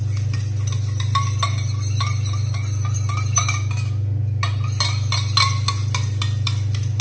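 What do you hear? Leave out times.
A white spatula stirring a powder-and-oil mixture in a small stainless steel pot, with frequent light clinks and scrapes against the metal. A steady low hum runs underneath and is the loudest sound.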